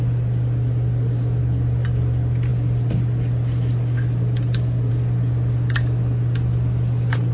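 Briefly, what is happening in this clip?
Reef aquarium running: a steady low hum from its pump, with water trickling and scattered drips.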